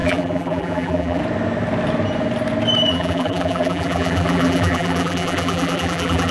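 Super Master sewing machine running fast, stitching a test seam after its needle plate has been refitted. A steady whine, with the rapid ticking of the needle strokes growing clearer in the second half.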